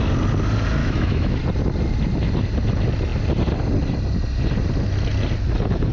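BMW R 1200 GS boxer-twin engine pulling steadily as the motorcycle climbs a dirt track: a steady low engine drone under a rush of wind and loose-surface noise.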